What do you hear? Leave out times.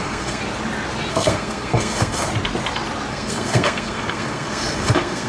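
Cleaver chopping cooked pork on a wooden cutting board: about a dozen sharp single knocks at uneven intervals, a few of them much louder than the rest.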